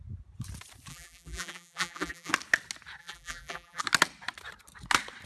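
An empty plastic 500 ml Coca-Cola bottle crackling and crunching as a small terrier bites it and carries it in its mouth. The crackles come irregularly and fast.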